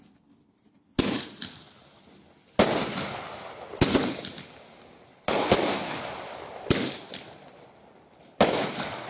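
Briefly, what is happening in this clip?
World Class 'Money Box' 200-gram consumer fireworks cake firing its shots in sequence.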